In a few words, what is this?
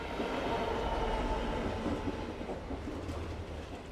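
freight train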